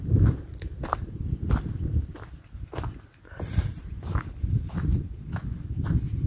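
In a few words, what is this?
footsteps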